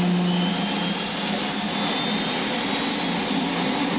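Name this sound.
helicopter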